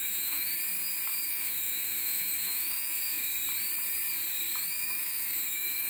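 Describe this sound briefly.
Small electric motors and spinning rotors of a toy coaxial RC helicopter whining at a high pitch.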